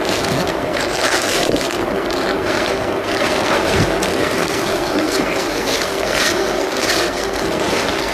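Steady background hum of equipment in the room, with faint scattered clicks and rustles and one sharper click about one and a half seconds in.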